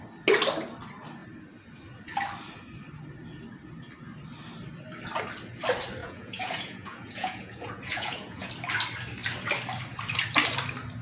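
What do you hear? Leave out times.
Water splashing in a small concrete fish pond, in repeated irregular bursts.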